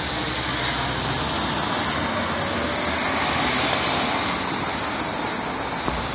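Street traffic noise, with a car driving past around the middle.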